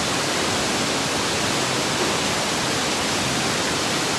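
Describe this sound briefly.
Steady, even rushing noise with no change in level.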